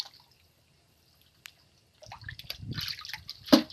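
Hands splashing and sloshing in shallow water over rock. The splashing starts about two seconds in, with a single sharp knock near the end.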